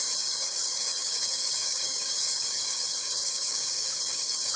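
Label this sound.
sizzling meat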